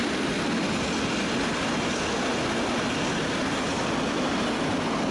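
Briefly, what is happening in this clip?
Rhaetian Railway freight train approaching round a curve and rolling past.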